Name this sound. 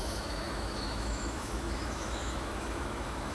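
ambient noise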